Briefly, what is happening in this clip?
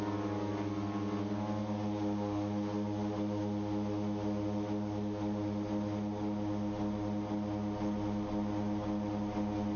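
Twin-engine turboprop heard from its cockpit: the two propellers beat against each other in a regular throb that slowly lengthens.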